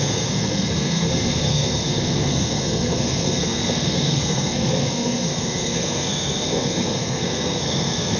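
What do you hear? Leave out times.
Gravity-feed paint spray gun hissing steadily with compressed air as it sprays paint onto a car body panel, with a high whistling note that wavers slightly.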